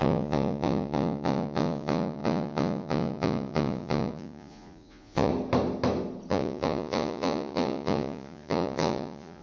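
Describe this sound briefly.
Hammer tapping a large polished black stone floor tile to bed it down and level it in fresh mortar.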